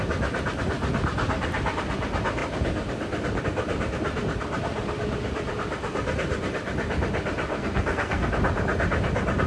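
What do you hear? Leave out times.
Heritage carriage running behind steam locomotive 5917, with steady wheel-and-rail clatter and rumble heard through an open window.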